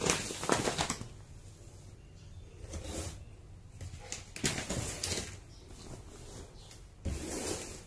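Plastic rice bags rustling and crinkling as they are handled and shifted, in four short bursts, the first the loudest.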